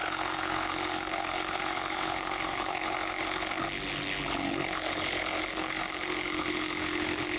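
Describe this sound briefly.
One-handed Milwaukee reciprocating saw with a jigsaw-style blade cutting through a motorcycle saddlebag lid along a template.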